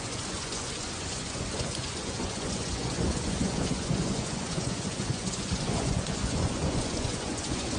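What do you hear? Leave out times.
Steady rain with rolling thunder.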